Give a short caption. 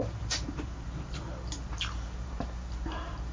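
A person slurping thin wheat noodles in broth close to the microphone, with wet mouth clicks and chewing between slurps.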